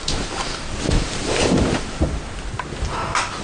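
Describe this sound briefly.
Close rustling of clothing and bedding with light knocks and taps as a small plastic alarm clock is picked up and handled.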